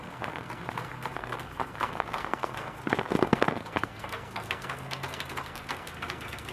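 Rain pattering as irregular ticks, with a denser, louder spell about three seconds in, over a low steady hum.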